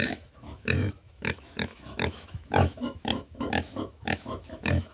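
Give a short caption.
A flock of conures squawking shrilly, in a run of sharp high-pitched calls.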